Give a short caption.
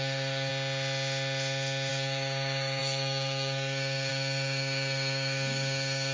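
Small airbrush compressor running with a steady electric hum, with a faint hiss of air as the airbrush sprays paint.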